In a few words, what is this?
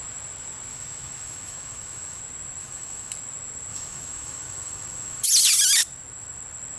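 animal call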